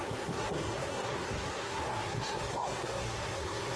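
A few short, faint bird calls that slide up and down in pitch, clustered a little after the middle, over a steady hiss of wind and water.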